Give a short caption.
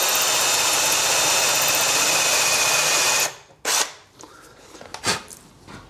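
Electric drill drilling out a stripped M6 stud hole in an aluminium cylinder head, nearly through.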